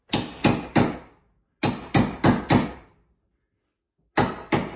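Hammer striking the end of a steel pry bar, driving it into a stapled pressboard kitchen cabinet to pry it loose. The sharp metal-on-metal blows come in three quick runs of three or four strikes, about three a second, with short pauses between.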